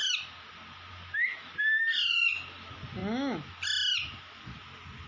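Baby Alexandrine parakeets squawking: about five harsh calls over four seconds, several dropping in pitch.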